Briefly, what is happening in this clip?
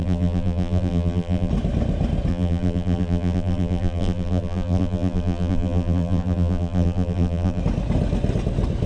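Motorcycle engine heard from the rider's seat.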